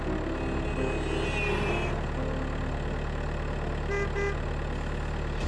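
Steady motor-vehicle engine sound, running at an even idle, with a few short high tones over it near the middle. It is most likely a dubbed engine effect for a toy police jeep.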